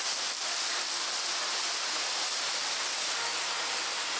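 A steady, even rushing hiss, bright and unbroken, like falling water.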